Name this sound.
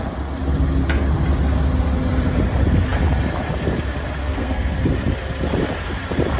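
excavator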